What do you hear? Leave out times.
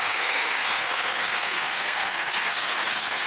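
Steady, even rushing noise of running machinery in the engine compartment of a TEM2 diesel shunting locomotive.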